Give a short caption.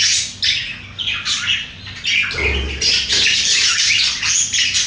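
Budgerigar chattering and warbling nearly without pause, a fast stream of high chirps and squawks: the courtship warble of a male budgie courting a female. A few soft low thumps come in between.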